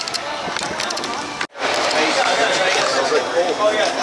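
Crowd of people talking nearby as they walk, with no one voice standing out, and a few sharp clicks in the first second. The sound drops out briefly before two seconds in, then the chatter resumes.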